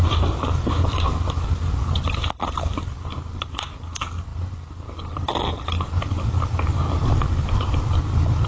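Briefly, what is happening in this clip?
Close-miked eating sounds: chewing, lip smacks and small wet mouth clicks, repeated many times, as soft pink mousse is spooned in and eaten, over a steady low hum.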